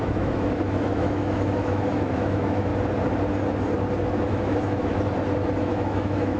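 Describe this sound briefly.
Tour boat's engine running with a steady low drone and hum.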